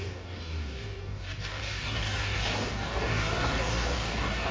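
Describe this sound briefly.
Tata Safari SUV engines revving up and down as they drive in two-wheel drive along a muddy, waterlogged track, with tyres churning through mud and water.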